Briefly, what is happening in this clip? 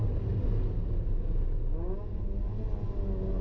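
Mazda MX-5 (NA) 1.8-litre four-cylinder engine driven hard on track, heard from inside the cabin. Its pitch climbs steadily through each gear and drops sharply several times at the shifts and braking points.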